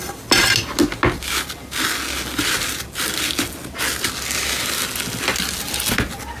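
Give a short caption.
Hands squeezing and kneading thick slime, giving quick, dense runs of crackly pops.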